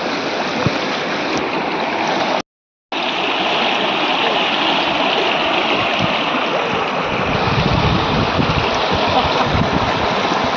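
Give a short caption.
Shallow river rushing over rocks, a steady noise of flowing water.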